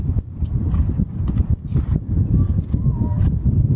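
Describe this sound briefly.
A show-jumping horse cantering on turf, its hoofbeats coming as irregular thuds over a constant low rumble.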